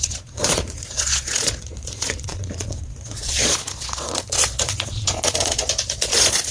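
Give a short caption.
Plastic shrink-wrap being picked at and peeled off a sealed VHS tape.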